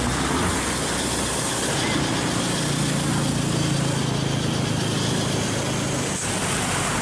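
Road traffic on a wet road: a motorcycle engine hums past close by around the middle, over a steady hiss.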